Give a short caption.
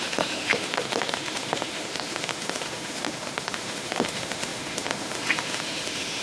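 Spring rain on a forest pond: drops tapping irregularly and sharply over a soft steady patter, with trilling calls in the background that come and go.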